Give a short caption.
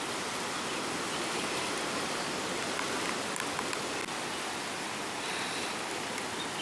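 Steady wash of sea surf on a beach, with a few sharp clicks.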